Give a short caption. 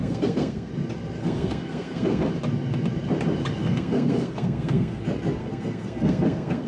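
Local electric train running on its rails, heard from the front of the car: a steady rumble and clatter of wheels on track as it runs in past station platforms.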